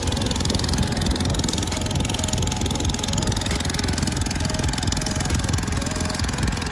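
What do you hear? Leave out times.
Engine of a small wooden river boat running steadily under way, a continuous rapid pulsing drone that stays at one speed.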